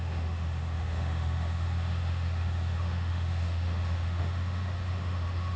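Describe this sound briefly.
Heavy diesel engine of a dump truck or earthmoving machine running with a low steady drone.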